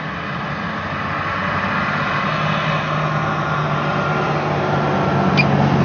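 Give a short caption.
Diesel switcher locomotives, a GP15-3 leading an MP15DC, running with a freight train of gondolas.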